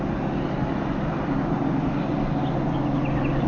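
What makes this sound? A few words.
truck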